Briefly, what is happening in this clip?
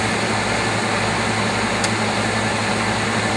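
A cold environmental test chamber running, its refrigeration and circulating fans giving a steady rush with a low hum under it.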